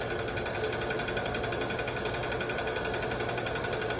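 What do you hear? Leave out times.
Film projector running, a steady rapid clatter from its mechanism with a faint motor whine.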